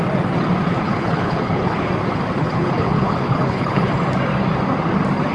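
Fire trucks' diesel engines running at a slow parade crawl, a steady low rumble over general street noise.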